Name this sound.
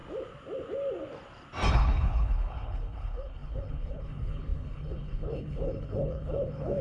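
animal calls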